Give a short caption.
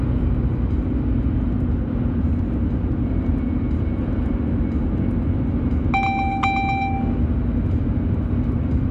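Steady car road noise heard inside the cabin while cruising on a freeway: a constant low rumble of tyres and engine.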